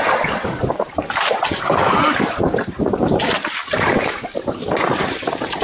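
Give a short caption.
Water lapping and splashing against a small fishing boat's hull, with wind on the microphone and scattered knocks and rustles as a landed grouper is handled.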